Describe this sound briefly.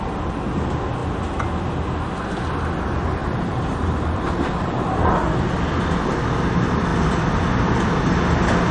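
Tornado wind and heavy rain.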